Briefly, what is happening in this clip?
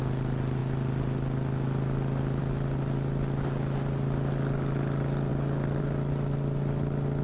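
Motorcycle engine running at a steady cruise, heard from the rider's seat with a constant rush of wind.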